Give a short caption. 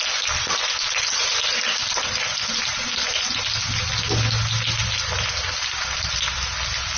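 Sliced onions sizzling and crackling steadily in hot oil in an aluminium kadai, with a few knocks of a metal ladle stirring against the pan.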